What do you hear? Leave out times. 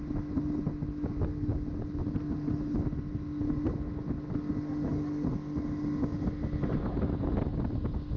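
Outboard motor of a small aluminium fishing boat running at a steady cruising speed, a constant hum holding one pitch, with wind buffeting the microphone.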